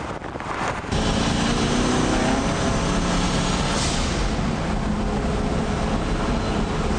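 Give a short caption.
A 1969 Camaro with a 572 cubic-inch twin-turbo big-block V8, cruising gently on the road.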